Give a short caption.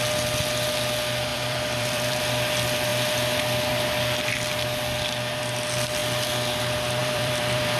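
Vacuum cleaner running steadily: a constant high motor whine over the rush of suction air.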